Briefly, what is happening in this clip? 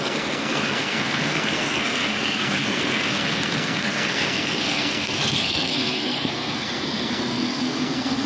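O gauge model trains running on three-rail track: a steady noise of wheels rolling on the rails and locomotive motors running.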